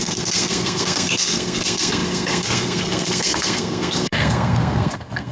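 A mesh baby gate clattering down onto a tile floor and rattling as dogs scramble over it, with a run of sharp clicks and clatters over a steady low hum. The sound breaks off abruptly a little past three and a half seconds in, giving way to quieter, scattered knocks.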